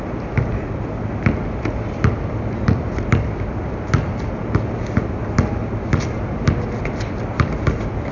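Basketball dribbled on an outdoor hard court: irregular bounces about once or twice a second over a steady low rumble.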